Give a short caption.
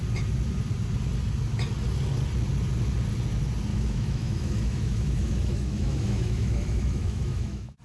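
Steady low engine and road rumble heard inside a vehicle's cab as it moves in slow, congested traffic.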